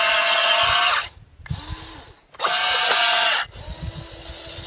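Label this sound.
rc excavator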